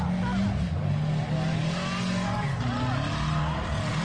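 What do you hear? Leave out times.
Off-road 4x4 truck engines revving up and down over and over, their pitch rising and falling as the trucks drive the dirt course.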